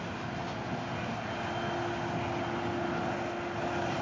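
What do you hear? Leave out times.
GE ET44AC locomotive working as a mid-train distributed-power unit, its GEVO V12 diesel running hard under heavy load: the train is struggling up the grade.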